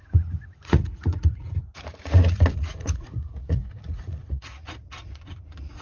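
Irregular knocks, clunks and scrapes of metal hardware being handled against an aluminum diamond-plate boat deck while a small winch is fitted up beneath it and bolts are set through the plate.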